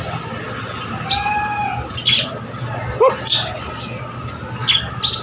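Small birds chirping in short, scattered calls, with a held call about a second in and a short, loud rising squeak about two and a half seconds in.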